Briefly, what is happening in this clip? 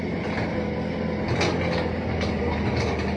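Heavy construction-machine diesel engine running steadily, a low drone with a faint wavering whine above it, broken by scattered short knocks.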